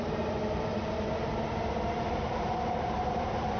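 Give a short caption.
C151 metro train's traction motors whining as the train accelerates.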